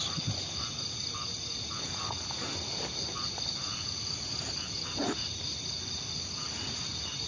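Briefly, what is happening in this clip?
Night chorus of crickets and other insects, a steady high-pitched trilling, with a few faint clicks scattered through it.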